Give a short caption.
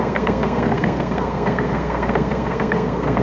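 Woodworking machinery shaping wooden wagon-wheel spokes, running steadily: a continuous mechanical noise with a regular clatter beating through it, over a low hum and a faint steady high tone.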